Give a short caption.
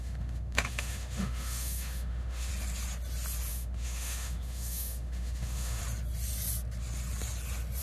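1¼-inch PVC pipe rubbing and scraping as it is pushed down inside a 2-inch PVC well casing, in repeated hissing strokes.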